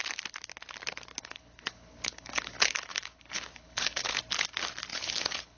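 Clear plastic toy packaging crinkling and crackling as it is handled, in irregular, rapid rustles.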